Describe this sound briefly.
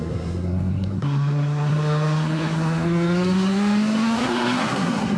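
Mitsubishi Lancer Evolution IX engine heard from inside the cabin over steady road noise.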